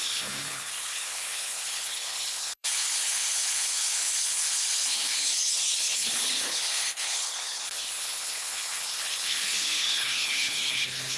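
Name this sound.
angle grinder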